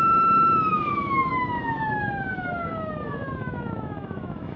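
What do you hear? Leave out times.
A vessel's siren wailing: a single high note that dips and recovers early on, holds.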